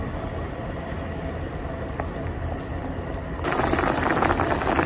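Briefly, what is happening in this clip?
Pot of pork spareribs boiling in water, bubbling and popping steadily.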